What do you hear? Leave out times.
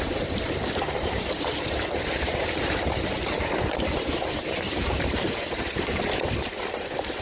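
Porsche Cayenne S driving slowly on a muddy, snow-covered dirt track: a low rumble of engine and tyres, with scattered clicks and knocks from the tyres over stones, mud and slush.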